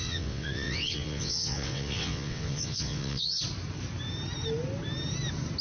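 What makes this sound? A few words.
animal calls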